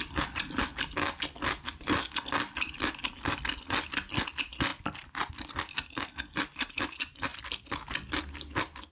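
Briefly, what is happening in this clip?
Close-miked chewing of a mouthful of 4-cheese Buldak stir-fried noodles.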